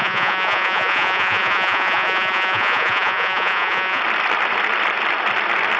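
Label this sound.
audience applause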